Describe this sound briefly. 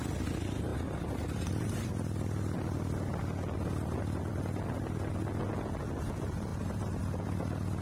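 Harley-Davidson V-twin motorcycle engine running steadily at cruising speed, heard from the rider's seat, with wind buffeting the microphone.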